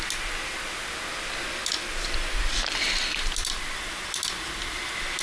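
Several faint computer mouse clicks spread over a few seconds, a couple of them in quick pairs.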